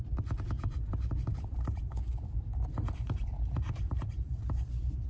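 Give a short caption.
Vehicle driving down an icy, snow-covered road, heard from inside the cab: a steady low rumble with frequent crunching, crackling clicks as the tyres go over ice and snow.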